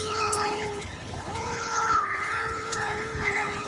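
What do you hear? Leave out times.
A young child's voice: two long, held whining notes.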